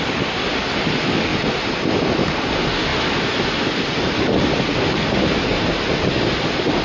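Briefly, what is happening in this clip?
Waves breaking in rough surf with strong wind buffeting the microphone.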